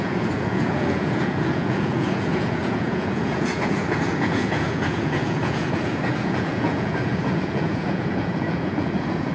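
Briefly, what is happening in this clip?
CSX freight train's cars (hoppers and boxcars) rolling past.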